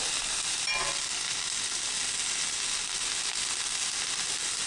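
Reuben sandwich on buttered rye frying in a hot cast-iron skillet: a steady sizzle, with a sharp click of the metal spatula about a second in and a few light taps as sauerkraut is spread.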